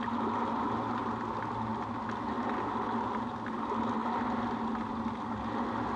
Rostrevor, UK - Contact Mics on Drainage Pipe to the Lough
Recorded with a pair of JrF contact mics and a Marantz PMD 661